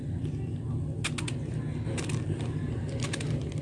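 A finger-pump bottle of spray-on butter squirting onto a slice of bread in short spritzes: one about a second in, another around two seconds, and a quick cluster near the end, over a low steady hum.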